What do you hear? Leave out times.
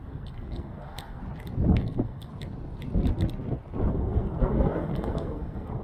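Wind rushing over the microphone of a camera riding along a wet city street, with low road and traffic rumble underneath and scattered sharp clicks.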